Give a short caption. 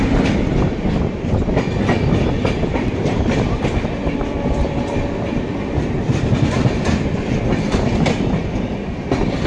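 Passenger train coach running at speed: a steady rumble of wheels on rail with repeated clickety-clack over rail joints, as another train passes close on the adjacent track.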